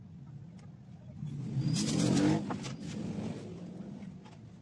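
A motor vehicle's engine rumbling low and steadily, swelling into a loud noisy pass about two seconds in and then fading back.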